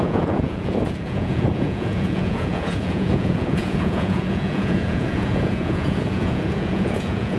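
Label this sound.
freight train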